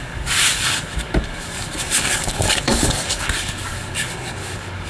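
Plastic-wrapped diamond painting canvas and packaging being handled: crinkling rustles and a few light taps, the sharpest about three seconds in.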